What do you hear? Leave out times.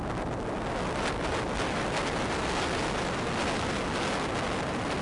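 Steady rush of wind over the microphone of a camera moving downhill on a ski slope, mixed with the hiss of snow sliding under the rider.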